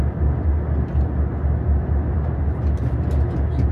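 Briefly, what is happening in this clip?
Cabin noise inside a KTX high-speed train under way.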